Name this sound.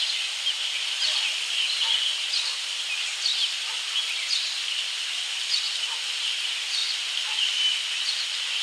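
birds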